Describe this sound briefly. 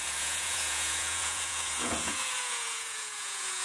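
Corded electric drill running, a small bit boring through a PVC pipe plug; the motor's whine slowly sinks in pitch.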